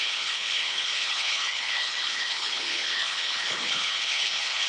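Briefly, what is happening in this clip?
Electric sheep-shearing clippers running steadily with a high whine as they cut through a ram's fleece.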